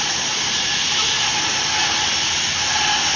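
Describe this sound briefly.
Sawmill machinery running: a steady mechanical noise with a hiss and a low hum, with no clear cutting strokes.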